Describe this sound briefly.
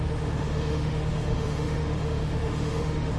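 A sewer jetter's engine runs steadily at a constant speed.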